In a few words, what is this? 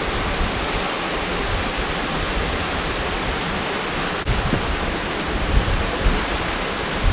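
waterfall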